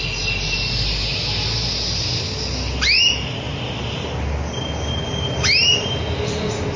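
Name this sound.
canary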